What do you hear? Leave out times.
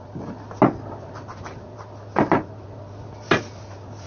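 Phyllo pastry being trimmed and cut in a metal baking tray.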